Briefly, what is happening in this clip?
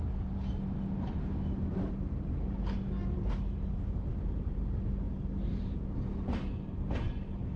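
Express passenger train running on the track: a steady rumble and hum, with scattered sharp clacks of the wheels over rail joints.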